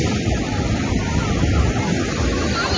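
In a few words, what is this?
ocean waves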